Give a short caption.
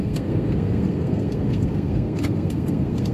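Airliner engine and airflow noise heard inside the passenger cabin: a steady, deep roar that holds at an even level throughout.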